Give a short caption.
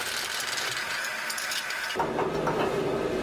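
Hydraulic forging press running while its ram drives a punch into a hot steel hatchet blank.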